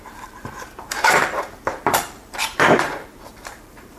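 Sharp metallic clicks and clanks of a screwdriver and a steel junction box handled together, as a knockout is pried out and a metal quick-connect cable clamp is fitted into the hole. Three louder clanks come about one, two and three seconds in, with lighter taps between.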